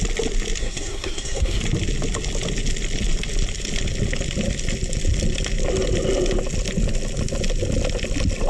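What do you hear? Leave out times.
Underwater sound picked up through an action camera's waterproof housing.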